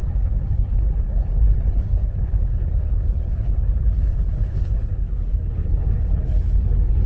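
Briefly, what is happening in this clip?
Steady low rumble of a passenger train at speed, heard from inside the carriage, with a faint steady hum above it and the odd light click.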